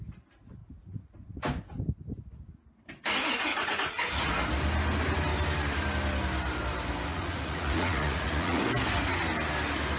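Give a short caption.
A few knocks.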